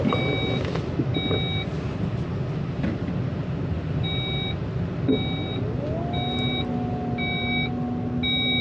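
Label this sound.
tailgate beeper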